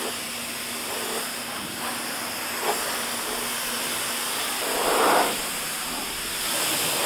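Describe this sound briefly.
Pressure washer spraying water onto a car's painted panels: a steady hiss that swells and fades as the spray sweeps across the body.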